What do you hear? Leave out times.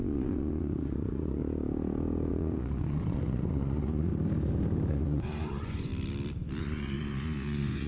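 Dirt bike engine running under throttle, its pitch rising and falling as the rider works the throttle and gears.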